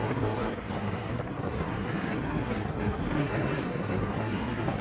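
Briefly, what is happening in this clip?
Snowmobile riding at speed: heavy, steady wind rush on the microphone over the engine's drone.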